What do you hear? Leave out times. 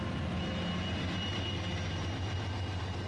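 Train running.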